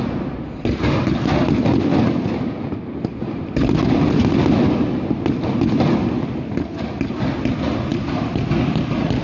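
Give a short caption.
Fireworks display.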